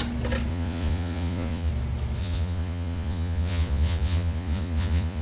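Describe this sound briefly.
Light metallic clicks and scrapes of a thin metal shim being handled and tried into the gap between a truck steer-axle spindle and the axle eye, fitting the kingpin clearance shim.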